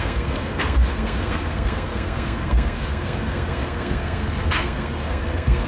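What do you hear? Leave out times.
Hands rolling a rope of soft pretzel dough on a countertop: faint rubbing of palms over dough and counter, with a few soft low thumps as the hands press down.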